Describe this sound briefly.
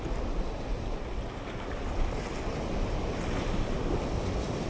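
Sea surf washing over the rocks of the shore.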